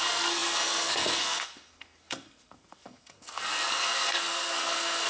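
Cordless drill running in two bursts of about two to three seconds each, working into the pallet-wood counter top, with a short knock in the pause between them.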